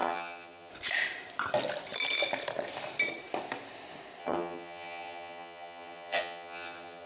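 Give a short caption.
Glass bottles and a glass measuring jug clinking and knocking on a counter as drink ingredients are measured out, in scattered clinks and knocks.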